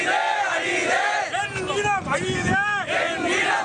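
A crowd of people shouting slogans together in loud, repeated short phrases.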